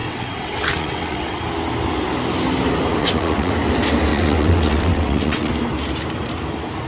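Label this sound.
car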